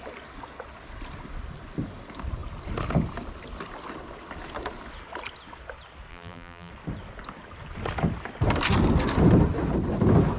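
Paddling a kayak: scattered knocks of the paddle and gear with water lapping at the hull. About eight and a half seconds in, a sudden, much louder rush of fast water sets in as the kayak runs into a riffle, with wind buffeting the microphone.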